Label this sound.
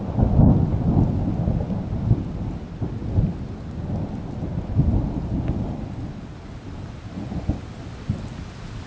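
thunderstorm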